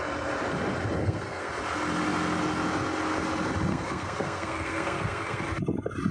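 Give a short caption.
Wind and road noise recorded from a moving vehicle: a steady rushing hiss over a low rumble.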